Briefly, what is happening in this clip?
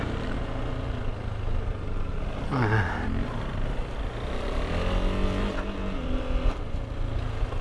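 KTM 390 Adventure's single-cylinder engine running under load while riding off-road.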